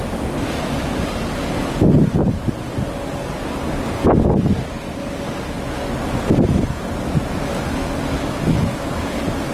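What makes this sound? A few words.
wind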